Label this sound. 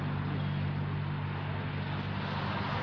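engine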